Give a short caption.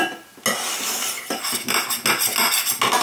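Metal utensil scraping and clinking against the inside of a stainless steel pot while stirring cooked rice. Irregular scrapes and clinks with a couple of short pauses.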